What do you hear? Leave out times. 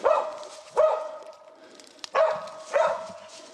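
A coonhound barking treed at a raccoon.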